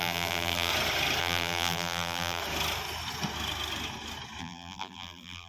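Sonalika DI 35 tractor's diesel engine running as it pulls a loaded soil trolley past, growing fainter from about two and a half seconds in as it moves away.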